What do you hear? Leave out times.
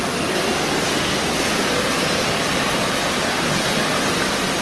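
Steady rushing wash of falling water from the atrium fountain under the hotel's metal sculpture, echoing in the tall space, with a faint murmur of distant voices.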